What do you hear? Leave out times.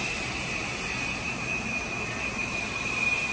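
Glass tempering furnace line running: a steady, loud rushing noise from its large centrifugal quench blower, with a low hum underneath.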